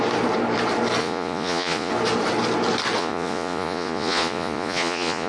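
Soft rustling and handling noise as white wrapping is worked off a bag strap by hand, a few brief crinkles over a steady low hum.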